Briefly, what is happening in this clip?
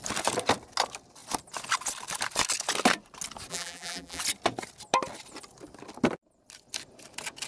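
Cardboard box being opened and styrofoam packing blocks pulled out and handled: irregular rustling, scraping and sharp knocks.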